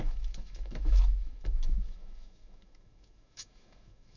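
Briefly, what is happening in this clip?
Kitchen knife slicing a carrot held in the hand over a small metal pot.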